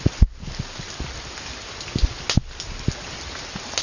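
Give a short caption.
Small birds chirping over a faint steady hiss.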